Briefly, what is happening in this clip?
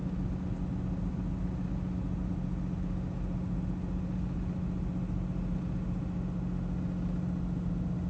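Semi truck's engine and road noise heard inside the cab while cruising on the highway.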